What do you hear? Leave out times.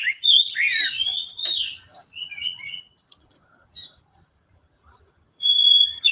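Oriental magpie-robin singing in phrases of rapid, varied whistled notes and chattering trills.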